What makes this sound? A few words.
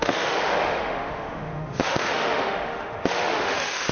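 firework cake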